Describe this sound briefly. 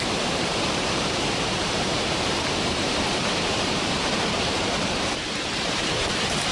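Dry wooden sticks being laid down and set crosswise by hand, giving scattered sharp clicks and knocks of wood on wood.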